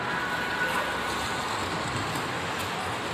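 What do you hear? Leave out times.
Steady hiss and rumble of ice skates gliding and scraping over rink ice, amid the general noise of a busy indoor skating rink.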